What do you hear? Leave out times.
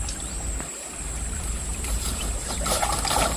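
Shallow stream water trickling and lapping, under a constant high-pitched tone.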